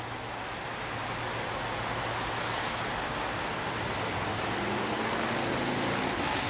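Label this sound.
truck engines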